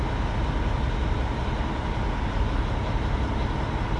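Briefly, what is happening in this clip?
Steady low drone of an idling heavy diesel truck, with a faint constant whine running through it.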